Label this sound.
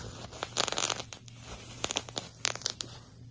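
plastic wrapping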